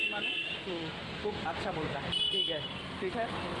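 A man talking over street traffic, with two short vehicle horn toots: one at the very start and one about two and a half seconds in.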